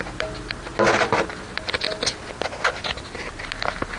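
Handling noise from a handheld camera being moved: scattered sharp clicks and light taps at irregular intervals over a low room hum, with a louder click near the end.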